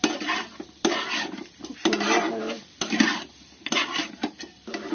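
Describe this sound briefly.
A metal spatula scraping and pressing against a nonstick pan as it stirs and mashes a thick beetroot and potato mixture.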